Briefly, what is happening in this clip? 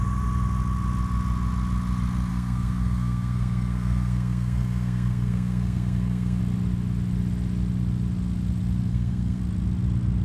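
Sonex light aircraft's piston engine droning in flight overhead.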